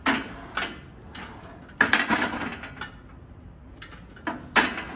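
Adjustable weight bench's backrest being raised to upright: metal clanks and ratchet-like clicks from the adjustment in several short bursts, loudest about two seconds in and again near the end.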